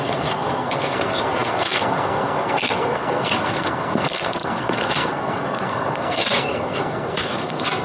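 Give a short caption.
Garden spade digging a trench in soil: irregular scrapes as the blade is driven in and lifted.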